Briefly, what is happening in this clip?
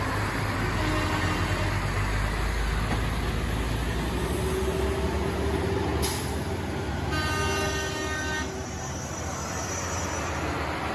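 Heavy trucks' diesel engines labouring up a steep hairpin climb, with a deep steady rumble.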